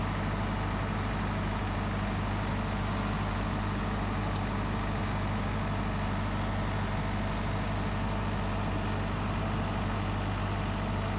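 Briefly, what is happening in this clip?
A 100 kVA diesel generator set running steadily just after start-up, a loud, even engine hum, while an electrical load is switched onto it.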